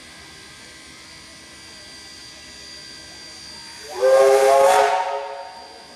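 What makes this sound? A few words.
steam whistle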